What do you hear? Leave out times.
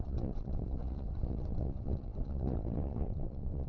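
Strong wind buffeting the microphone on a sailboat's bow, a loud, steady, fluttering rumble, in about 30 knots of wind.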